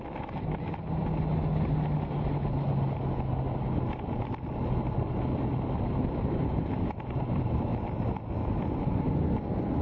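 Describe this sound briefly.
Motorcycle engine running at road speed with wind rushing over the microphone.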